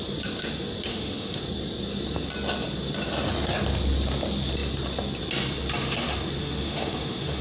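Metal ladle and spatula clinking and scraping against a stainless steel cooking pot as boiled crabs are lifted out, with a scatter of sharp clanks, the loudest a little before five and a half seconds in.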